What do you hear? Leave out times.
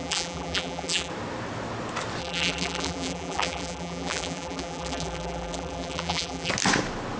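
Paper and sticker sheets being handled.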